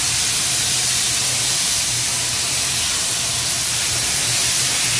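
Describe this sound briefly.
CNC plasma cutter's torch cutting a 6061 aluminium sheet.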